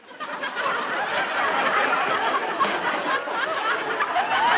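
Sitcom audience laughter, many people laughing together. It swells up a fraction of a second in and stays at a steady level.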